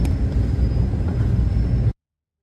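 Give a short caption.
Amtrak Cascades passenger train standing at the platform.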